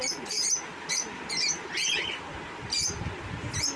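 Small cage birds in an aviary chirping: a steady stream of short high-pitched chirps, several a second, from more than one bird.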